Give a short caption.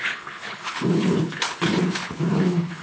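Jack Russell terriers play-fighting over a rope toy.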